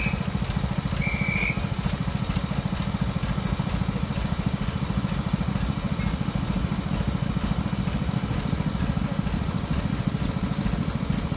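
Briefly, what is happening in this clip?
Small narrow-gauge diesel locomotive engine idling, a steady low chugging.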